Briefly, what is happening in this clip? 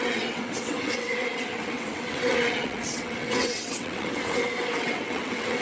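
Container freight train rolling past at close range: a steady, loud noise of steel wheels on the rails, broken by irregular clanks and knocks, with steady high tones running through it.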